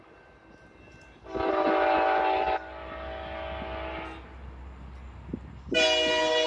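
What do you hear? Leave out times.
Multi-chime air horn of a BNSF diesel locomotive sounding a series of long blasts, about five, each a chord of several steady notes with short gaps between them.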